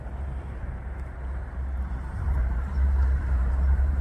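Steady low outdoor rumble with a faint hiss above it, growing louder a little past halfway.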